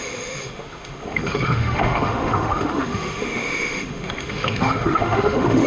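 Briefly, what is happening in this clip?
Scuba diver breathing through a regulator underwater.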